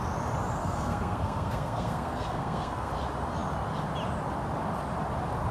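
A few short, high bird calls, a run of them between about one and a half and three and a half seconds in, over a steady outdoor background hiss.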